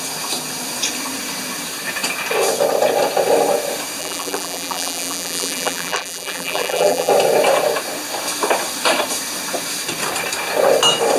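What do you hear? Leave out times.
Drip coffee maker brewing.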